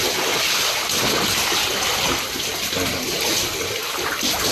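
Wind buffeting the microphone over the steady wash of the open sea around a sailing boat.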